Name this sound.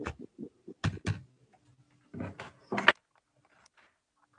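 clicks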